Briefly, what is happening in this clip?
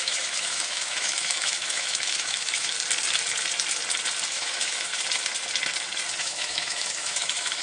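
Sliced sausage with ham sizzling in a frying pan on a stovetop: a steady hiss full of small crackles and pops.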